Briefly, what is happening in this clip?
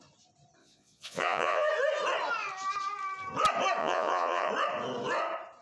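Siberian husky barking and howling in drawn-out, pitch-bending calls.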